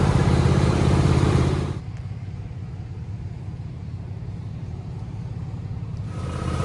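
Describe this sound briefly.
A 23-horsepower John Deere Z425 zero-turn mower engine idling steadily.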